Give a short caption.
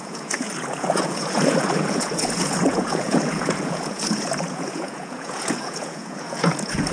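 Kayak paddling.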